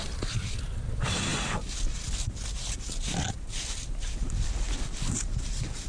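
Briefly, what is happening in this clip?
Gloved hands scraping and brushing moss and dirt off the surface of a boulder in irregular, rough strokes.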